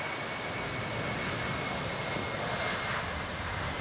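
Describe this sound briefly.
Boeing 767-300F's General Electric CF6 turbofans in reverse thrust on the landing rollout. The engines spool up with a rising whine, hold a loud steady roar.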